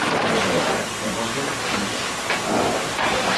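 Indistinct chatter of several people in a practice room, with a few sharp smacks. The loudest are a quick pair just before the end, typical of partners practising hand-to-arm blocking drills.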